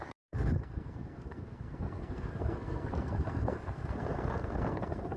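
Wind buffeting the microphone, an irregular, gusty noise strongest in the low end. The sound cuts out briefly about half a second in.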